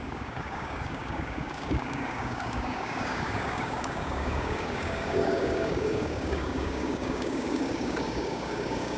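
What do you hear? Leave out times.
Small motor scooter engines running at low speed.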